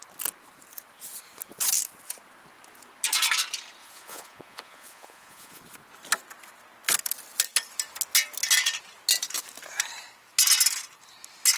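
Irregular sharp clinks and knocks of hard objects being handled, with a few short scraping sounds, the longest about three seconds in and again near the end.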